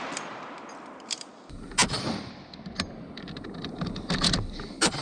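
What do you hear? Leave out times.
.50 BMG rifle with a large muzzle brake firing.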